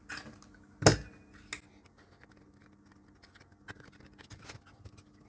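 Circuit board being handled and fitted into a plastic PCB holder: one sharp clack about a second in, with a few lighter clicks around it, then faint ticks and scraping.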